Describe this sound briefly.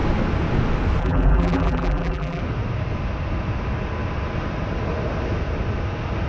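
Motorcycle ride noise recorded on the bike: a steady rushing sound of engine and road.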